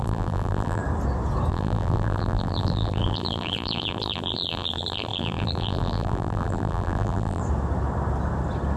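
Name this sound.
bird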